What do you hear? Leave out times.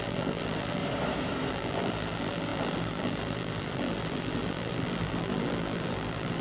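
Keikyu electric train running along the line, heard from inside its rear cab: a steady rumble of wheels on rail with occasional faint knocks.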